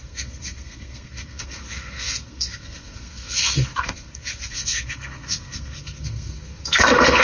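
Round watercolour brush stroking and dabbing paint onto watercolour paper: faint, soft scratchy brushing with small ticks, one firmer stroke about three seconds in. Near the end comes a short, louder rustling noise.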